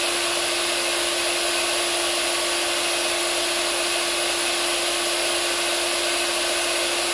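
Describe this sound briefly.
iTeraCare terahertz blower's small fan running steadily: an even whir with a constant mid-pitched hum and a faint high whine.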